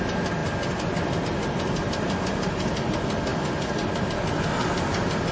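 Train running at speed along the track, heard from inside the driver's cab: a steady rumble with a fast, even run of faint clicks.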